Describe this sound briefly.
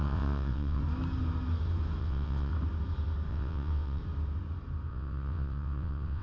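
Yamaha snowmobile engine running under way on the trail.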